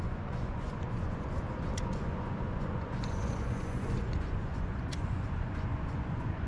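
Steady low rumble of wind buffeting the microphone, with a couple of faint clicks about one and a half and four and a half seconds in.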